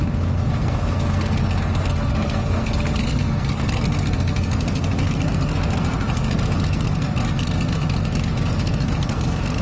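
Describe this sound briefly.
Drag-race car engines idling loudly at the starting line, a steady low rumble that neither revs nor changes.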